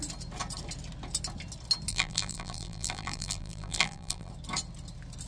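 Steel trailer safety chains clinking and rattling as they are handled and hooked to the truck's hitch openings: a string of irregular metallic clinks.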